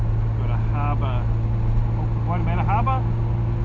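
Steady low drone of a car's engine and tyres heard from inside the cabin while driving at road speed.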